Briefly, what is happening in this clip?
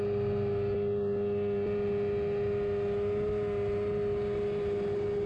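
Small boat's outboard motor running at a steady cruising speed, a constant droning note, with the boat underway.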